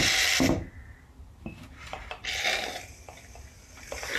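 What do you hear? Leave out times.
Aerosol can of shaving cream spraying foam into a glass jar in spurts.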